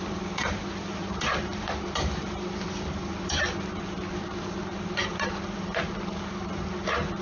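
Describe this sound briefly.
Prawns, chicken and vegetables sizzling in a frying pan as they are stir-fried, with a spatula clicking and scraping against the pan.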